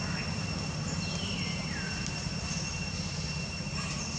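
Outdoor forest ambience: a steady low rumble of distant engine noise under a continuous high-pitched insect drone. A falling call comes about one and a half seconds in, and a single click a little after two seconds.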